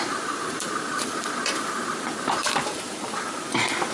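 A few faint, scattered clicks over near silence as fingers handle a short piece of model railway track and pull a fishplate (rail joiner) off the rail end.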